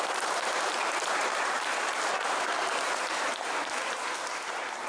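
Audience applauding with dense, continuous clapping that slowly dies down toward the end.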